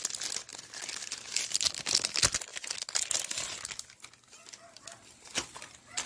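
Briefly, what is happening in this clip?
Clear plastic bag crinkling and rustling as a battery charger is pulled out of it and handled, with a few sharp clicks and knocks.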